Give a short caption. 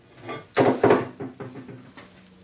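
Irregular knocks and clatter of a gloved hand handling a 1095 steel test blade clamped in a bench vise.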